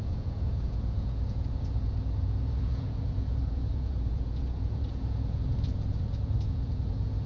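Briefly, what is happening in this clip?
MAN truck's diesel engine and tyres rumbling steadily, heard from inside the cab while cruising at a constant speed, with a few faint clicks.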